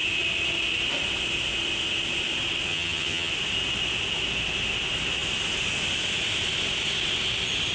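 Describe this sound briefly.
Selco EB 120 CNC beam panel saw running with its dust extraction: a loud, steady mechanical noise with a high whine.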